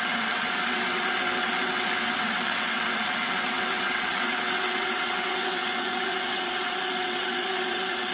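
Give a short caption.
Electric food processor running steadily, its blade grinding dried green onion tops into powder.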